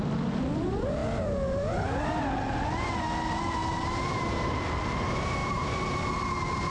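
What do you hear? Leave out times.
FPV quadcopter's brushless motors and propellers whining with throttle.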